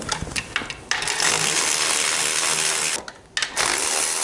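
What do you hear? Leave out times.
Milwaukee cordless electric ratchet backing out the alternator's 15 mm mounting bolts. A few clicks as it goes onto the bolt.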